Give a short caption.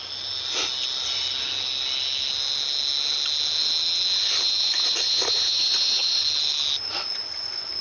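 A steady high-pitched insect drone, with sharp clicks of a metal spoon against a bowl.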